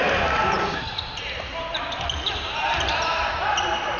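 Live basketball game sound on a hardwood court: a ball being dribbled, with short sharp clicks and squeaks over a steady murmur of crowd voices.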